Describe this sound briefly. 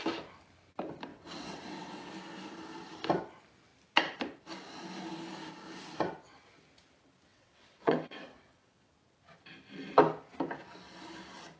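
A small hand plane with a 60-degree bed cutting hard maple.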